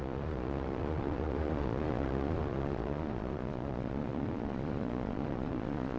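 Steady, deep rumbling roar of an Atlas V rocket climbing just after liftoff, its RD-180 first-stage engine and two solid rocket boosters firing at full thrust.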